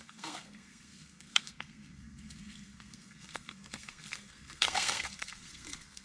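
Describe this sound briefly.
Irregular rustling and crackling.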